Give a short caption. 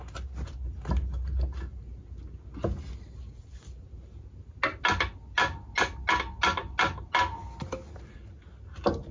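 Hammer blows on a steel punch, driving a pivot pin out of a backhoe's bucket linkage.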